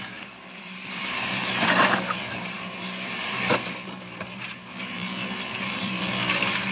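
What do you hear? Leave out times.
Electric portable drum concrete mixer running, its motor humming steadily while gravel and wet concrete tumble in the turning drum.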